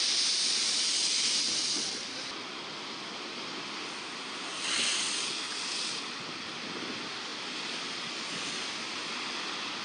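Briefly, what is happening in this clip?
Rough sea surf crashing against a concrete seawall, with a steady hiss of breaking water.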